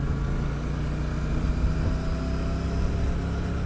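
Royal Enfield Shotgun 650's 648 cc parallel-twin engine running steadily at a gentle cruise.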